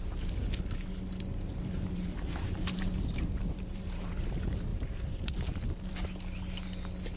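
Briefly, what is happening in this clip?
A fishing boat's engine running steadily, a low hum that does not change, with a few light clicks scattered through it.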